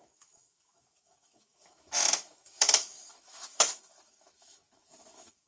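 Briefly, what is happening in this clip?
Kittens play-fighting on a wooden floor: light pattering and scratching of paws and claws.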